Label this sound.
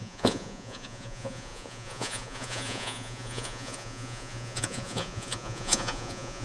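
metal hardware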